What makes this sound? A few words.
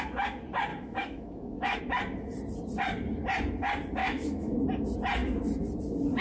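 dog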